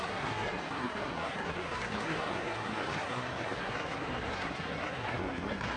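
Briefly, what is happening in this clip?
Wind buffeting the microphone aboard a boat under way: a steady loud rush.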